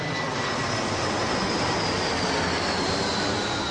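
Airliner passing by: a steady engine rush that swells to a peak past the middle and then eases off, with thin whines that slowly fall in pitch as it goes by.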